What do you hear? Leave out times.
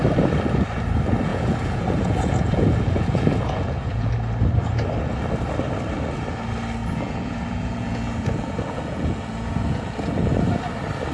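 Cat 303CR compact excavator's diesel engine running steadily under load while the machine tracks and turns on gravel, with irregular crunches and clanks from the tracks and undercarriage.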